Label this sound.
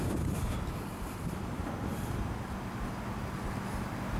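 body movement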